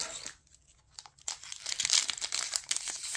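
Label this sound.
foil wrapper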